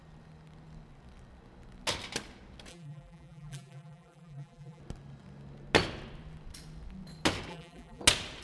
Montreal: RCA Building (outside) - RCA Building (outside)
equipment used: Stereo field recorder (Zoom H2)
Just outside the building by a dumpster